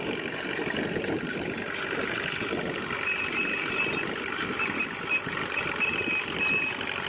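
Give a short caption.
1941 Caterpillar D2 crawler tractor's four-cylinder D3400 diesel running steadily under load as the crawler pulls a two-bottom moldboard plow.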